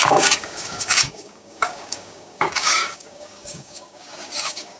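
Gloved hands moving raw chicken on a plastic cutting board and a foam tray: a few short, quiet scrapes and rubs, the loudest about a quarter second in.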